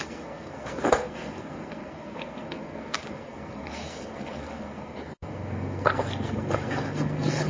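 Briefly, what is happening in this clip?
Close-up eating sounds of a man eating beef nilaga by hand: chewing, lip smacks and small clicks as he eats beef and rice.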